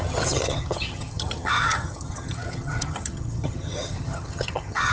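Close-miked eating sounds of chicken curry eaten by hand: chewing, wet lip smacks and finger licking, heard as many small clicks. There are two short harsh noises, one about two seconds in and one near the end, over a low steady hum.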